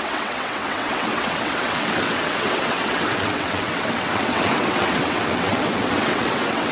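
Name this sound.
sea waves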